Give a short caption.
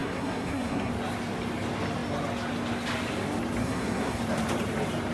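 Busy hawker-centre drink stall ambience.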